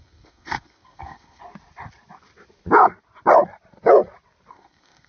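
Rottweiler barking three times in quick succession, each bark short and a little over half a second apart. A single sharp knock comes about half a second in.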